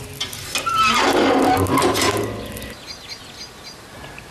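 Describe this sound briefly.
Small sheet-metal wood stove and firewood knocking and clattering as wood is fed onto the embers.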